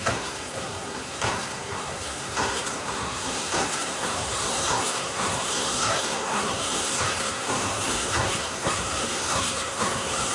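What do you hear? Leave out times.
Full automatic wire mesh panel welding machine running, its line wires feeding from coils through straightening rollers, with constant irregular clicks and knocks over a steady whine and hiss.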